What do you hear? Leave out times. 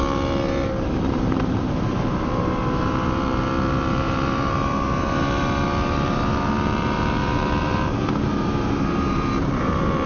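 Yamaha R3 parallel-twin motorcycle engine running steadily at riding speed, its pitch stepping several times as gears change. A constant rush of wind noise lies underneath.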